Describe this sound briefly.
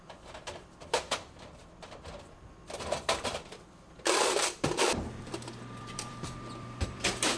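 Metal baking pans and steel trays clattering and knocking against stainless-steel shelves and worktop, with a cabinet door being opened.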